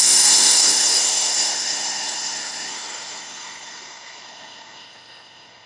Sound effects > Other
My own sound clicking effect with some reverb and delay
guess2, guess1, guess